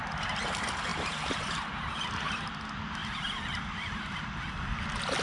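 Steady low rumble of wind on the microphone while a small largemouth bass is reeled in and landed, with a few faint clicks about five seconds in.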